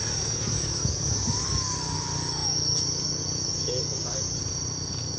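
Steady, shrill chorus of insects buzzing without a break, with a faint tone that rises and falls twice underneath.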